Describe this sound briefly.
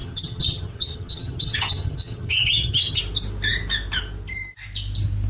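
A young Pacific parrotlet chirping in quick runs of short, high calls.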